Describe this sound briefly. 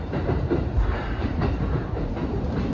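Electric commuter train running on the Ome Line, heard from inside just behind the driver's cab.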